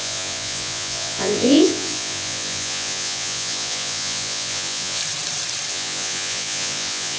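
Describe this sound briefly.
Beef, onions and ginger-garlic paste sizzling in hot oil in a steel karahi, a steady hiss.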